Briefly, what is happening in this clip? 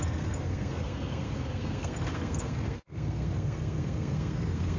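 Engine and road noise heard from inside a moving vehicle in city traffic: a steady low drone, with the engine's pitch rising and falling.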